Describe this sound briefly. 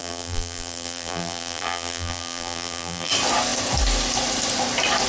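Carrot sticks sizzling as they fry in hot mustard oil in a kadhai, with a steady hiss that starts as they drop in. A wooden spatula stirs them, scraping and tapping against the pan in scattered clicks and a few dull knocks.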